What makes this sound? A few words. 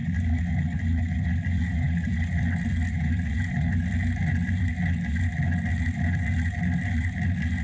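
ring filer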